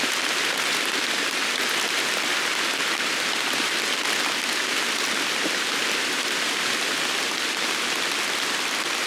Inkartai, Lithuania, rain in cemetery
Small Inkartai willage cemetery. Rain comes
Utenos apskritis, Lietuva, 19 September